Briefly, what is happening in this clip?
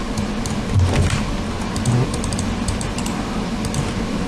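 Scattered clicks from a computer mouse and keyboard as an IP address is copied and entered.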